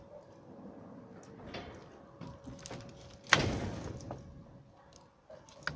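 Roofing boards and sheets being shifted on a canopy roof: scattered knocks and scrapes, then one loud clatter about three seconds in that trails off over a second, and a sharp knock near the end.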